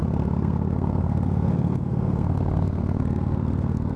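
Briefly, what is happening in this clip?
Harley-Davidson Breakout's V-twin engine running on the road, a steady low exhaust note.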